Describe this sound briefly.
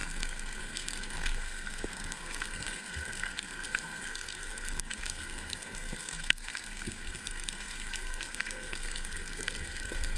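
Underwater ambience picked up through an action camera's waterproof housing: a steady wash of water noise with scattered crackling clicks.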